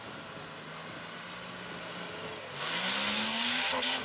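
Off-road 4x4's engine running steadily, then revving up with a rising pitch about three seconds in, together with a loud rushing noise. A sharp knock near the end as the revs drop.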